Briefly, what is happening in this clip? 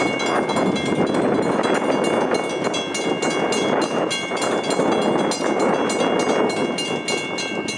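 Railroad crossing warning bell ringing with rapid, even strikes while the crossing signals are active.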